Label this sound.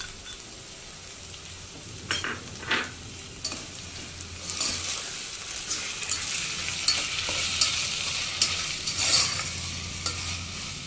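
frying pan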